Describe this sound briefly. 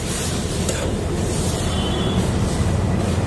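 Chopped vegetables and masala sizzling in a steel pan.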